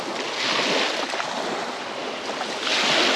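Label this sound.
waves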